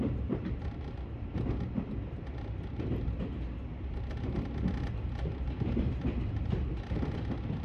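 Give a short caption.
Diesel railcar running at speed, heard from inside the carriage: a steady low rumble of the train in motion with wheels clicking over the rail joints.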